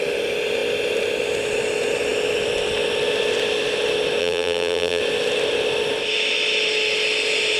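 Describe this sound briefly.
Electric hydraulic pump of an RC Liebherr A918 wheeled excavator whining steadily while the arm lifts and moves a load.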